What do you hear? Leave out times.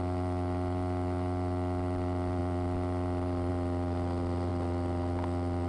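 An engine running steadily, close to the microphone.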